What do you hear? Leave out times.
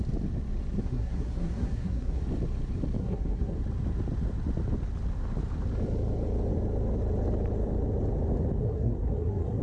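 BMW F 800 GS Adventure's parallel-twin engine running under way.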